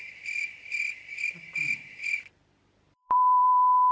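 A high-pitched, cricket-like chirp repeats about twice a second and stops about two and a half seconds in. After a short silence, a steady test-tone beep of the kind played with colour bars starts with a click and holds until it cuts off sharply near the end.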